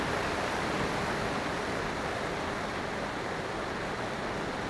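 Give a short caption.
Steady rush of airflow over the onboard camera microphone of an FPV aircraft in flight, with the faint, steady hum of its motor and propeller underneath.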